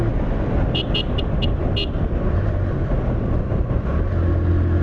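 Steady road and engine noise while riding a motorcycle through traffic, with a horn giving five quick high-pitched toots about a second in.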